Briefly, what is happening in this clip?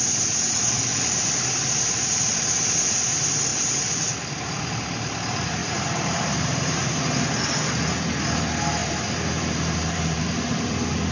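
Engine of a self-loading concrete mixer running.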